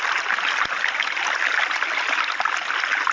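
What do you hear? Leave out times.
Spring water trickling and running steadily along a moss-covered limestone tufa channel.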